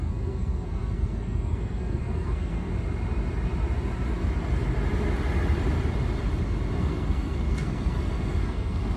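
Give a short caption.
Muffled rumble of a freight train, hauled by an EF510-500 electric locomotive, passing a level crossing, heard from inside a car's cabin.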